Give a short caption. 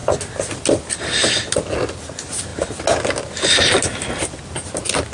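Plastic case halves of an Emerson clock radio being fitted and pressed together by hand: faint, scattered clicks, knocks and brief scrapes of plastic on plastic.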